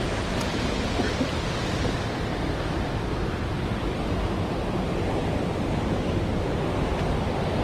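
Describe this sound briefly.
Mountain stream rushing steadily over boulders and small cascades.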